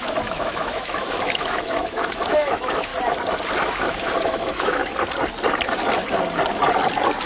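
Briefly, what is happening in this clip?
Many fish thrashing and splashing in shallow muddy water, a constant crackling, churning splash.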